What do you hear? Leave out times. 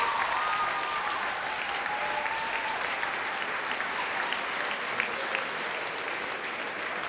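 Audience applauding in a large hall, many hands clapping at once.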